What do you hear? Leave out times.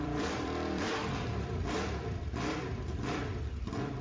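Honda CX650 V-twin engine of a cafe-racer build running through its peashooter-style exhaust on its first start after the rebuild. It catches suddenly and runs with a fast, even beat.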